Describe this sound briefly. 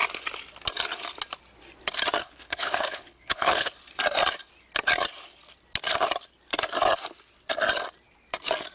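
Small hand hoe chopping and scraping into wet, stony soil.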